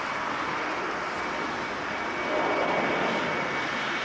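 Jet engines of a Jetstar Japan Airbus A320-200 climbing out overhead after takeoff: a steady roar with a thin high whine over it, swelling a little about two and a half seconds in.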